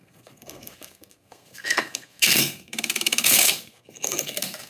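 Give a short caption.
MAX RB-395 rebar tying tool running through short tying cycles.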